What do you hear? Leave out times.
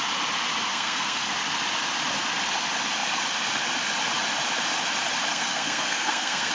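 Steady rushing of a small rocky forest stream, water spilling over a low cascade between boulders into pools.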